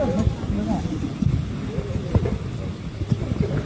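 Indistinct voices of several people talking at a distance, with a few sharp knocks in the middle.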